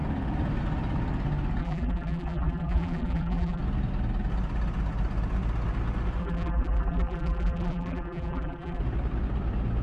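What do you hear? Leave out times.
Engines of a vintage Fordson tractor and a Mercedes flatbed low loader running steadily as the tractor pulls the low loader out of wet ground on a tow rope.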